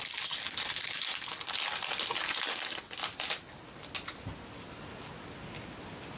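Foil Pokémon TCG booster pack wrapper crinkling loudly as it is torn open and the cards are pulled out; the crinkling stops about three seconds in.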